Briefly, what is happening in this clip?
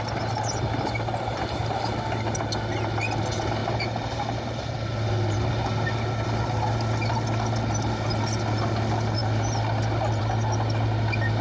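Komatsu D31P crawler bulldozer's diesel engine running steadily as it pushes dirt and rock, with clinks and rattles from its steel tracks.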